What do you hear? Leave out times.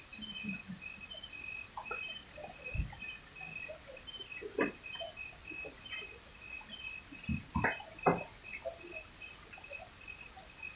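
Insects chirping.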